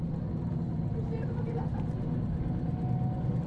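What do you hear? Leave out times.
Cabin sound aboard a 2009 MAN 18.310 HOCL-NL city bus running on compressed natural gas, with a ZF Ecomat automatic gearbox. The engine makes a steady low hum that swells slightly a few times, with a faint whine above it.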